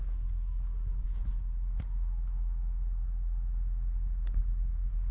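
Steady low wind rumble on the microphone, with a single sharp click about two seconds in as a putter strikes a golf ball for a long breaking putt.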